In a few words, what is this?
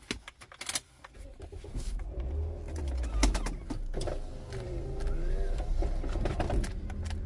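car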